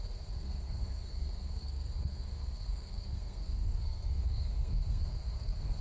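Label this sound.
insects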